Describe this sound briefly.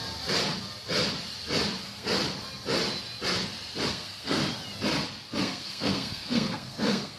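LNER B1 class steam locomotive 1264 pulling away with its train, exhaust chuffing in a steady beat with hissing steam. The beat quickens as it gathers speed.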